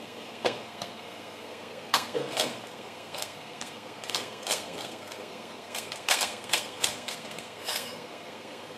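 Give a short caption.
Unlubricated 3x3 Rubik's cube being turned fast in a speedsolve, its layers clicking and clacking in quick, irregular flurries.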